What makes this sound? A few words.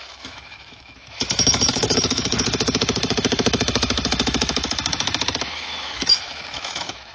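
breaker hammer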